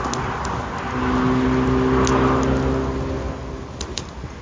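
A motor vehicle's engine hum passing at a distance, a steady low drone that swells to a peak midway and fades away, with a few faint clicks.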